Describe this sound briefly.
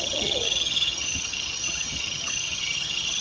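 Night-time insect chorus: steady high trilling.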